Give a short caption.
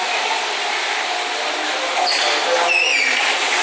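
Steady rushing background noise with a faint hum, broken by a few sharp knocks.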